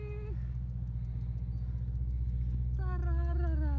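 A woman's long, wavering vocal tone, a drawn-out moan or hum, ends about half a second in and another begins about three seconds in. Under both runs a steady low rumble.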